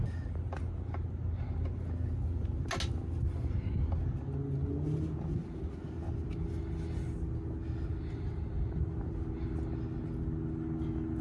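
A steady low mechanical rumble, with a hum of several steady tones that sets in about halfway through. One sharp click about two and a half seconds in.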